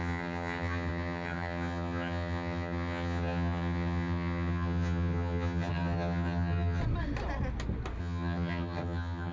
Wende Station, Taipei City - the MRT station
Walking into the MRT station
Please turn up the volume a little. Binaural recordings, Sony PCM D100+ Soundman OKM II